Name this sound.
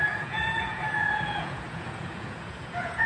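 rooster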